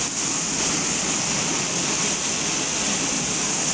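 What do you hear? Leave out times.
WashTec SoftCare 2 Pro car wash in its brush-wash cycle: rotating brushes scrubbing the car under water spray, a steady rushing hiss of water.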